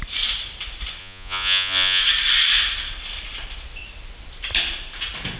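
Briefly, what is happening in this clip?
Steel trowel scraping wet cement plaster, taking it from a mortar bucket and working it onto a wall: several rough scrapes.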